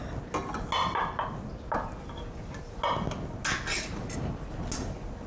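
Metal clinks and knocks as canned tomatoes are emptied from a tin can into a stainless steel stockpot: about eight separate knocks at uneven intervals, a few with a short metallic ring.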